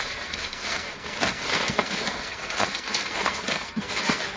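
Packing paper rustling and crinkling as hands dig through a cardboard shipping box, with several sharper crackles along the way.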